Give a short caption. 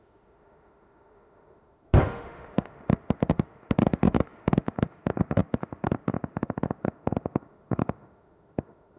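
Aerial firework shells bursting.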